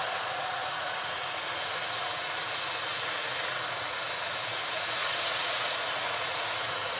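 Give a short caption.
MD 520N helicopter's turboshaft engine whining steadily over a loud rushing hiss.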